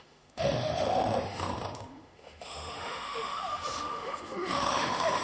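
Loud snoring that starts suddenly about half a second in, easing off briefly in the middle and swelling again near the end.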